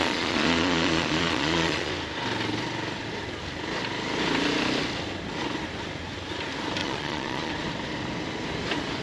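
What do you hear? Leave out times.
Bajaj Pulsar 220F motorcycle's single-cylinder engine running while the bike rides a rough dirt road.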